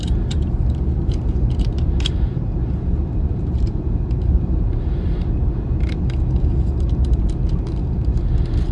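Scattered small plastic clicks and taps as a toy chainsaw accessory is worked into an action figure's hand, over a steady low background rumble.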